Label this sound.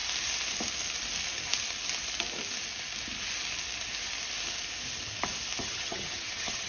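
frying pan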